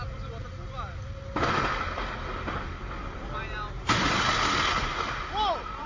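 Two close thunderclaps from nearby lightning strikes: a sudden loud crack about one and a half seconds in that rumbles on, then a sharper, louder crack about four seconds in.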